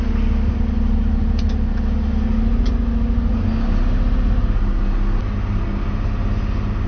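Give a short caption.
Dennis Elite+ refuse truck heard from inside its cab as it moves slowly along a street: a steady low engine rumble with a faint hum.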